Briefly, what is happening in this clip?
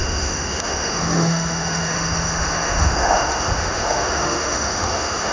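Crickets chirping in a steady, high-pitched night chorus over a low rumble.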